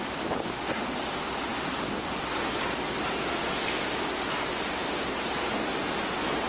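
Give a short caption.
Heavy Atlantic seas surging and breaking white against the hull of a jack-up drilling rig under tow, a steady loud rush of water.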